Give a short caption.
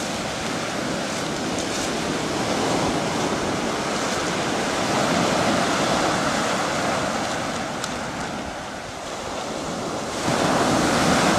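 Surf breaking and washing up a pebble beach, the loudness rising and falling with each wave. Wind buffets the microphone.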